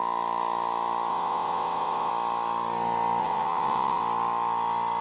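Electric upright air compressor switched on, its motor and pump starting at once and running loud and steady, building tank pressure for a pneumatic stapler. It stops abruptly near the end.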